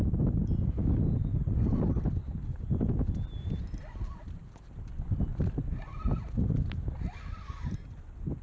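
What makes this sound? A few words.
wind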